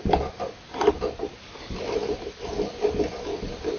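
A string of small clicks and rattles of plastic and metal parts as the wire-feed drive of a MIG welder is handled, its pressure arm and tensioner being closed down over the filler wire.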